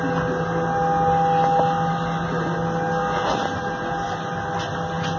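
Steady electrical hum made of several constant tones, from equipment running in the aircraft cabin, with a faint click about one and a half seconds in.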